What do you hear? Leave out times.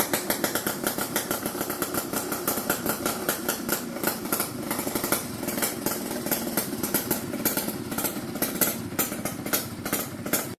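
Two-stroke 250 Rotax snowmobile engine in a homemade racing lawnmower, running steadily.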